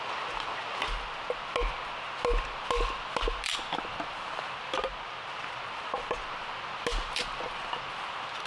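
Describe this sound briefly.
Small hatchet chopping and splitting firewood into kindling.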